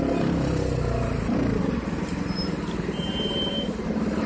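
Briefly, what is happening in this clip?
Bajaj Pulsar 200NS single-cylinder engine running at low road speed, its note swelling and easing as the throttle is opened and closed, with road and wind noise. Vehicle horns toot briefly several times.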